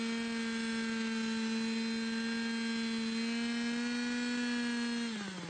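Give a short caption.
Gas chainsaw ripping lengthwise through a log at high revs.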